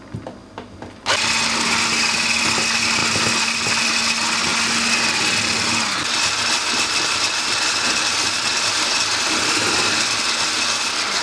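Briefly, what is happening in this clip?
Electric mixer beating a bowl of soft butter for frosting.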